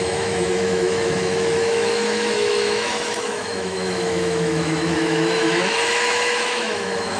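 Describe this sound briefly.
Bissell PowerForce Helix bagless upright vacuum with its 8-amp motor running while it is pushed back and forth over carpet.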